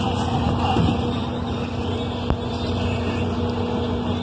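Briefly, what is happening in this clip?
A steady low buzzing hum, with a few light clicks and taps.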